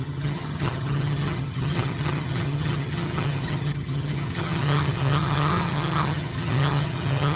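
Sport motorcycle engine being revved in a string of quick blips, its pitch rising and falling again and again, then held at a steady higher speed for about a second near the end before one last rise and drop.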